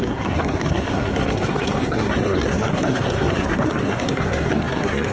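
Pork pieces with onions and bell peppers sizzling as they brown in a large black pot: a steady crackling hiss.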